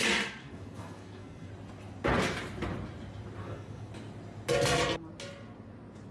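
Large stainless-steel stockpot and wire cooking basket clanking: three loud metal knocks about two seconds apart, the last as the big steel lid is set on the pot, each ringing briefly. A steady low hum runs underneath.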